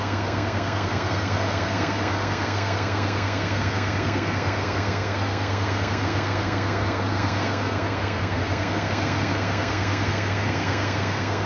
Poznan, Jezyce district, office - stand-alone AC
a ancient, stand-alone AC unit. looks and sounds as if it was able to bend time and space.
18 June, 17:21